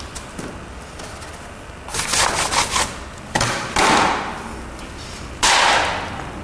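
A rattling clatter of quick knocks about one and a half seconds in, then three sharp knocks with short ringing tails, the last the loudest, like hard objects or tools set down or struck on a hard surface.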